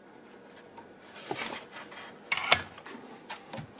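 Clicks, taps and a short clatter of small tools being handled on a workbench: the soldering iron set back in its stand and the freshly soldered stepper-motor wires unclipped from a helping-hands alligator clip. The loudest clatter comes a little past halfway, with a few lighter clicks after it.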